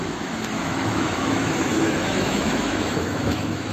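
A motor vehicle passing along the street, its engine and tyre noise swelling to a peak about halfway through and then fading.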